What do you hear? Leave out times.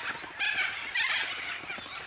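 Parrots calling.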